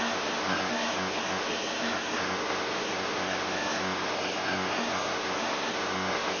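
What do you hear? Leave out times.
Steady rushing, water-like noise of a reef aquarium's circulation and filtration running, even throughout with no distinct splashes or knocks.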